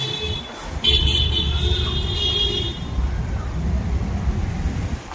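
Vehicle horns honking in two stretches, the second lasting about two seconds, over a low rumble that fades out about four and a half seconds in.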